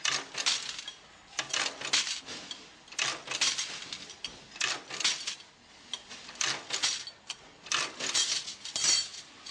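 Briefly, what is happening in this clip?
Bench riveting presses clanking over and over as they rivet steel ball-bearing drawer-slide rails, with metal-on-metal clinks as rails and small parts are handled.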